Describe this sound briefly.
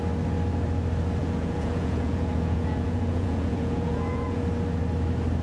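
Car ferry's engines droning steadily under way, with a constant rush of wind and water over the deck.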